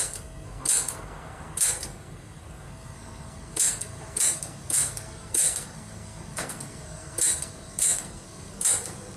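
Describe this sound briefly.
Royal manual typewriter being test-typed with one finger after restoration. Each key sends its typebar against the platen with a sharp clack. The strikes come slow and irregular.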